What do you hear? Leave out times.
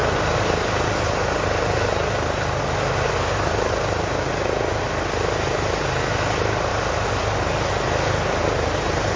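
Airbus EC135 twin-turbine rescue helicopter with Fenestron tail rotor running on the ground at flight power, its turbines and main rotor making a steady sound with an even rotor beat.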